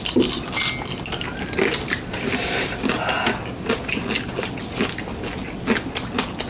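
Close-miked eating: several people biting and chewing fried dried fish and fried rice eaten by hand, with irregular crunches and mouth smacks.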